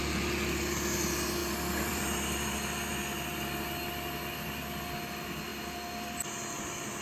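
Robot vacuum-mop running on maximum suction while sweeping and mopping: a steady motor whir over a low drone, slowly growing fainter as it moves off. The low drone drops out about five seconds in, and there is a single light click near the end.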